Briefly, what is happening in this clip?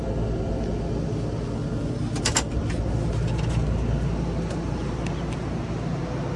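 A large engine running steadily at an even speed.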